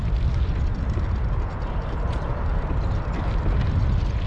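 Wind buffeting the microphone during a bicycle ride: a steady low rumble with a few faint ticks.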